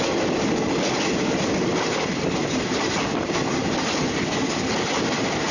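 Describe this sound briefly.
Passenger train carriage running along the line: a steady rumbling rush of wheels and air, with the wheels clicking over the rail joints, heard at an open carriage window.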